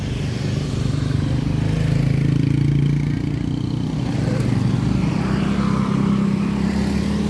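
Small motorcycle scooter engines running as they ride past on a paved road, a low steady hum whose pitch shifts about halfway through as one scooter moves off and others come closer.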